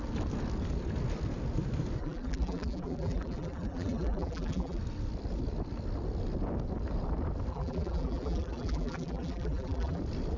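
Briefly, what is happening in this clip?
Wind rushing over the action camera's microphone and the tyres of a Scott Ransom 910 mountain bike rumbling down a dirt trail at speed, with scattered light clicks and rattles from the bike over bumps.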